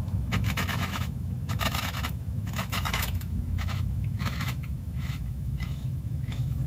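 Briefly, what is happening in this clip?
Close-up crunching of baked shrimp chips being chewed.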